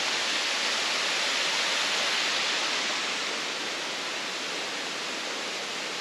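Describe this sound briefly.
Manoa Falls, a tall waterfall, plunging into its pool.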